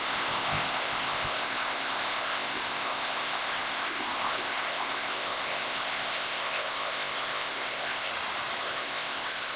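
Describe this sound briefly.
Steady rush of water spraying from a shower jet in a rock wall and splashing into a pool.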